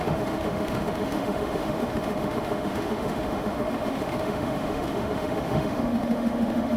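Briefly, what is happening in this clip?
Bernina 7 series sewing machine running continuously in free-motion stitching, the needle going up and down rapidly through water-soluble fleece. The motor's pitch shifts slightly now and then as the stitching speed changes.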